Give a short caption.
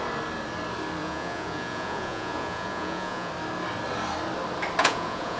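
Steady whirring machine noise in a shop kitchen.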